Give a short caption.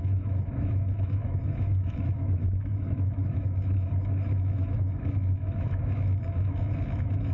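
Loud, steady low rumble of road vibration and wind picked up by a bicycle's seat-post-mounted GoPro Hero 2 as the bike rolls through city traffic, with car and taxi noise mixed in.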